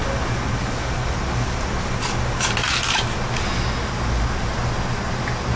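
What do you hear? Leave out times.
Steady low room hum.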